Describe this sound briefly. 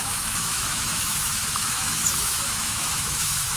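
Small fountain jets spraying into a pond and splashing steadily on the water.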